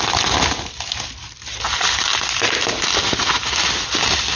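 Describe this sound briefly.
A parcel's packaging being opened and handled by hand.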